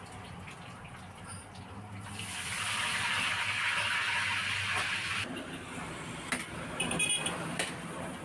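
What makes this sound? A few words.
frying oil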